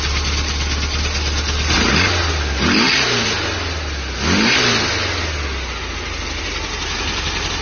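2110cc air-cooled flat-four of a 1971 VW Baja Bug idling through a homemade quiet-pack exhaust with a Magnaflow turbo-style muffler. It is revved twice around the middle, the pitch rising and falling each time, then settles back to idle.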